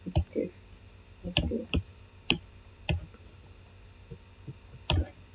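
Computer mouse buttons clicking several times at an irregular pace while blocks are connected in a Simulink diagram.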